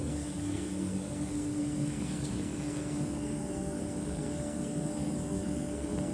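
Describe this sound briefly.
A steady mechanical hum with a low rumble beneath it, unchanging throughout.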